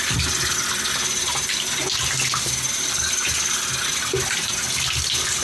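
Bathroom sink tap running steadily, with small splashes and ticks as water hits the basin and the hands working in it: a rinse after shaving.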